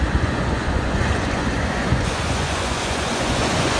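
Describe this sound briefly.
Shore-break surf breaking and washing in, with wind noise on the microphone.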